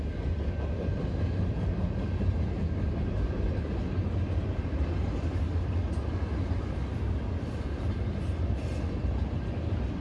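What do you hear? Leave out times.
Loaded tank cars of a CN freight train rolling through a grade crossing. Steel wheels give a steady heavy rumble and clickety-clack over the rail joints.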